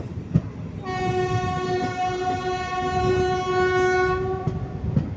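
Train horn sounding one long steady blast of about three and a half seconds, starting about half a second in, over the clatter of wheels over rail joints, heard from inside a moving carriage.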